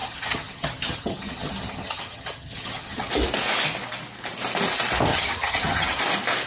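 Gift-wrapping paper rustling, crinkling and tearing as a present is unwrapped, in irregular bursts with a few louder rips.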